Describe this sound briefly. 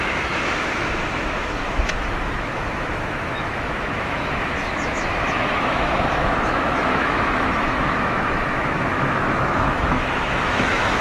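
Outdoor ambience: a steady rumble and hiss.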